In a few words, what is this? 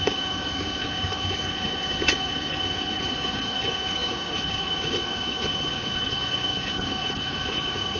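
electrical noise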